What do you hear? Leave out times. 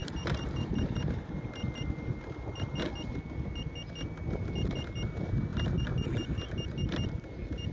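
Riding an electric unicycle: wind rumbling on the microphone, with a thin steady whine from the hub motor.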